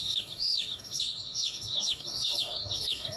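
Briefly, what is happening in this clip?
A flock of baby chicks peeping constantly, many rapid high chirps overlapping.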